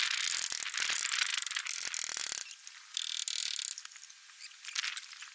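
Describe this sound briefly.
Packed snow crunching and scraping.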